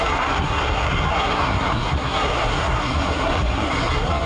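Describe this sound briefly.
British Rail Class 37 diesel locomotive, with its English Electric V12 engine, running past with wheel and rail noise.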